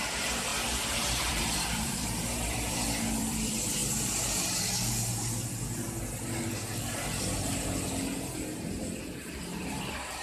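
A motor vehicle engine running steadily, its low pitch wavering slightly, easing off a little near the end.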